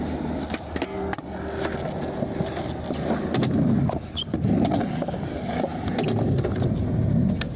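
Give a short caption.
Skateboard wheels rolling on concrete, with several sharp clacks of the board against the ground.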